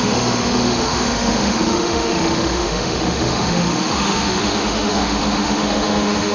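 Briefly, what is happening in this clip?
Handheld electric sander running steadily as it sands old wooden floorboards down to bare wood.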